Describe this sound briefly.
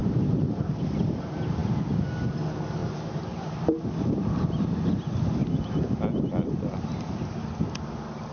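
Wind buffeting the microphone, a dense low rumble that rises and falls, with faint indistinct speech at times.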